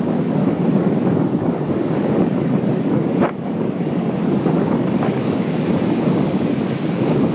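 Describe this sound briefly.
Strong wind blowing across the microphone as a steady rough noise, over the wash of surf breaking on the beach.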